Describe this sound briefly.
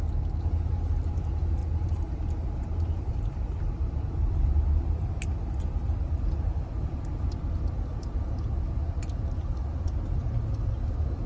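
Steady low rumble of a car driving along, road and cabin noise heard from inside the car.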